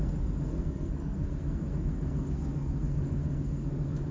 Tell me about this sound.
Soundscapes > Indoors
VEHInt-Samsung Galaxy Smartphone, CU Truck, Driving, Speeding Nicholas Judy TDC
A truck driving and speeding. Interior perspective
drive, interior, truck, Phone-recording, speed